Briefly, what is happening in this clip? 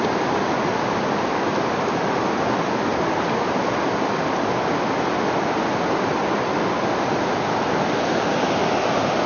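Steady rushing of flowing river water, an even noise with no distinct splashes.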